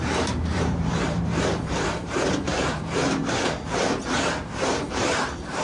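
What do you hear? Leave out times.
Aluminium sheet being rolled back and forth through an English wheel, a rhythmic rubbing swish with each pass as the metal is stretched between the wheels.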